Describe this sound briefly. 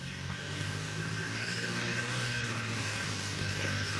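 Massey Ferguson tractor's four-cylinder gas engine running steadily.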